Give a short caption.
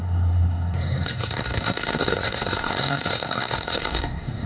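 MIG welder arc crackling as weld wire is laid into a hollow steel spark plug body to fill it.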